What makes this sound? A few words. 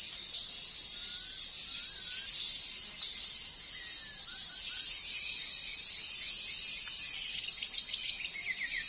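bird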